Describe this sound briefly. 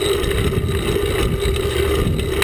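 Mountain bike riding on a road, heard from a camera on the front fork: the knobby front tyre hums steadily as it rolls, over wind rumble on the microphone.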